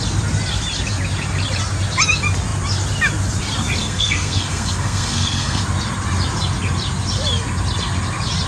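Small birds chirping and calling over and over, with one louder call about two seconds in, over a steady low hum.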